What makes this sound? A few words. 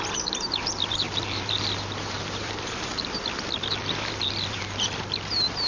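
birds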